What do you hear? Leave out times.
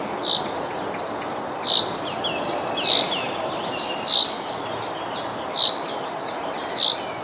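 Small songbirds singing.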